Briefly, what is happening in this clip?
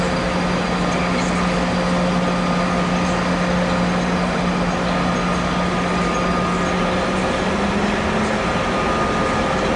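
Siemens Taurus electric locomotive moving slowly, its traction equipment giving a steady electric hum.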